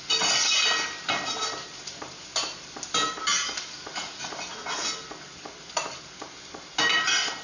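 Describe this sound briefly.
A slotted metal spatula scrapes and clinks against a nonstick pot and a steel bowl as fried paneer cubes are lifted out of shallow oil, over a light sizzle of hot oil. Frequent irregular clinks, some ringing briefly.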